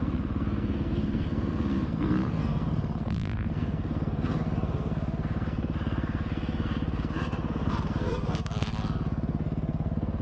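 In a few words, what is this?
dirt bike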